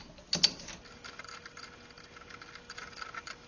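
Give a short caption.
Irregular metallic clicks and knocks from a lathe's four-jaw chuck being worked with a chuck key while a small steel gear is set into its jaws.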